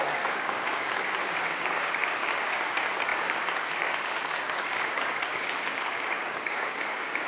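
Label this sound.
audience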